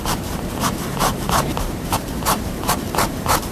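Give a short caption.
Staedtler triplus 0.3 mm fineliner drawing on paper: many short, quick scratches and ticks of the nib, with a few longer drawn strokes.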